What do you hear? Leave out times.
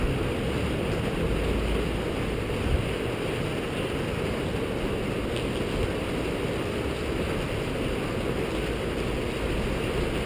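Skyartec Wasp V3 electric RC helicopter running on the ground: a steady whirr of its motor, gears and rotor.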